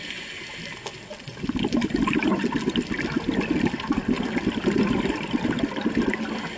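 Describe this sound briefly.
Exhaled bubbles from a scuba diver's regulator, gurgling out in four long bursts, one per breath, with quieter stretches between them while the diver inhales.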